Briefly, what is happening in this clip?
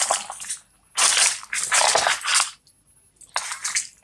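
Macaques handling the camera up close: five short bursts of rubbing and scraping against the microphone, with near silence between them.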